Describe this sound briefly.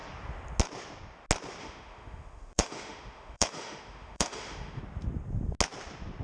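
The shooter's own semi-automatic pistol firing, heard from the shooter's position.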